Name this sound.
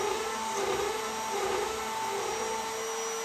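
CNC router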